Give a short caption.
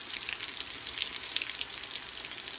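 Hot oil sizzling steadily around egg-and-breadcrumb-coated eggplant slices frying in a pan, with many small crackling pops.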